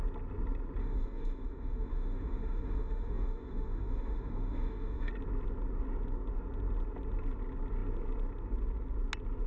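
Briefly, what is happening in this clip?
Steady wind buffeting and road rumble on the microphone of an action camera carried by a moving cyclist, heaviest in the deep low end.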